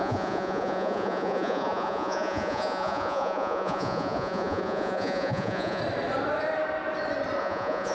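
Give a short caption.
Futsal being played on an indoor court in a large, echoing hall: the ball thuds when kicked, shoes squeak briefly on the wooden floor, and players call and shout to each other throughout.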